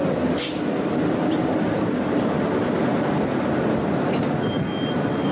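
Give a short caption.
Queensland Rail electric multiple unit slowing at the platform.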